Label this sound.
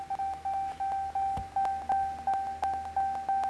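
car chime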